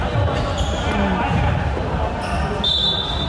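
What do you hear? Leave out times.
Basketball bouncing on a wooden gym court during a game, with players' voices, all ringing in a large hall.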